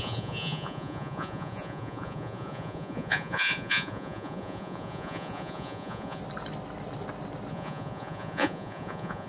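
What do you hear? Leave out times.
Metal spatula and dishes clinking and scraping against an aluminium cooking pot as dry noodles are added to boiling broth and stirred.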